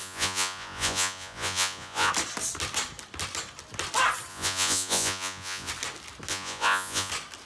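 Boxing gloves striking focus mitts in quick runs of sharp slaps, with short vocal sounds about every two seconds.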